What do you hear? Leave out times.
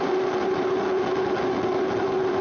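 Five-segment Space Launch System solid rocket booster firing in a static test.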